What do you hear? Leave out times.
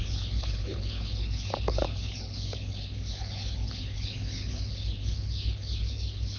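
Small birds chirping and calling.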